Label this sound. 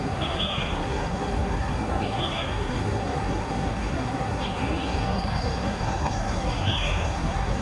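bird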